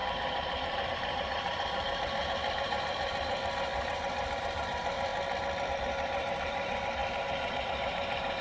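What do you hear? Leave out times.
O scale Atlas GP7 model diesel locomotives running with LokSound sound decoders: a recorded diesel engine sound playing steadily through the models' onboard speakers, gradually fainter as the train passes.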